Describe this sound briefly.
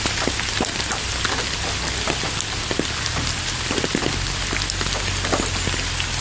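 Steady rain falling on a wet, leaf-strewn asphalt road.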